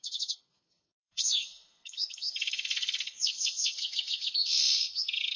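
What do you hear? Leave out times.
Canary–goldfinch mule (a canary × European goldfinch hybrid) singing: long phrases of fast trills and rapidly repeated chirps, broken by three short pauses.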